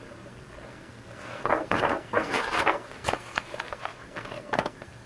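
A page of a paperback coloring book being turned: a papery rustle from about one and a half to three seconds in, then a few faint flicks as the sheet settles.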